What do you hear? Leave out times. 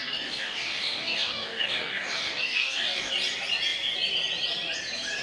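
Caged white-rumped shamas (murai batu) singing at once in a dense, unbroken run of rapid chirps and whistles.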